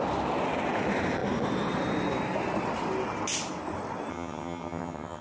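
Street traffic going by, with a city bus among it, as a steady rush of noise that eases toward the end. A brief sharp hiss cuts through about three and a half seconds in.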